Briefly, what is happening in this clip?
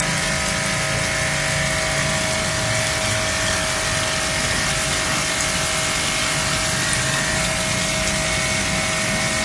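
Portable electric pressure washer motor running with a steady hum, over tap water pouring into a plastic bucket that feeds its suction hose.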